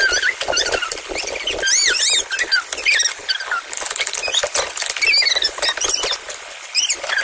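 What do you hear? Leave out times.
Glossy laminated picture boards and a plastic tray being handled and slid against each other, giving many short, high squeaks that glide up and down, with light rustling and tapping in between.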